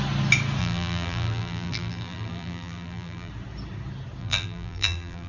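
Metal spoon clinking against a ceramic plate while eating, four short sharp clinks with two close together near the end, over a steady low background hum.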